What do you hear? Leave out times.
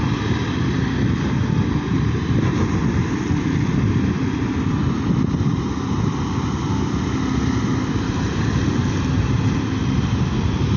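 Steady low rumble of a Sany SY140 excavator's diesel engine working, mixed with the rush of flowing river water.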